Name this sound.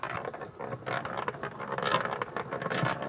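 cement mixer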